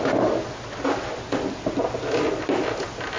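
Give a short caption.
Double-sided stick tape being unrolled and pressed by hand along the edge of a carbon-fibre front splitter: irregular rustling and scraping, with a few sharp clicks.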